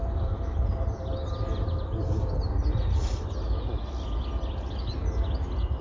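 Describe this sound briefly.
Wind rumbling on the microphone, with birds chirping and twittering throughout.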